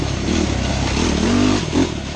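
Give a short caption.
Dirt bike engine revving up and backing off again and again as it is ridden hard along a bumpy dirt trail, heard close from the rider's helmet.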